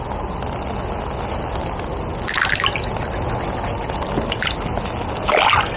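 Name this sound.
groundbait splash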